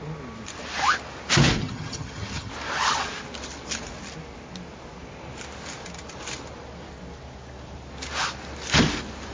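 Cut log rounds knocking against the woodpile as they are handled, with two sharp knocks, about one and a half seconds in and about a second before the end. Light rustling and handling noise in between.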